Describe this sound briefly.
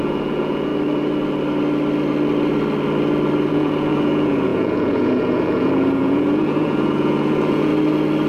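Traxxas TRX-6 Mercedes-Benz G63 RC crawler's electric motor and gearbox whining as it crawls over gravel towing a loaded trailer, the pitch stepping up and down with the throttle.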